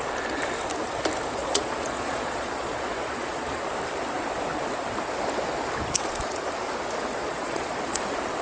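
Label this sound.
stream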